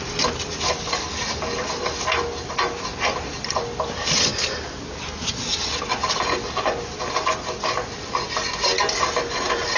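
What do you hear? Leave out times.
Scattered light metal clicks and scraping as a nut is run up an exhaust flange bolt with a 14 mm deep socket on an extension, turned by hand, with a faint steady hum underneath.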